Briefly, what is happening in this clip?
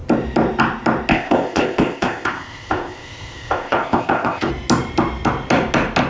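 Small hammer tapping a brass block against a steel lock plate.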